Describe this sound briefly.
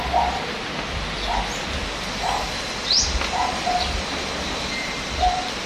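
Birds calling.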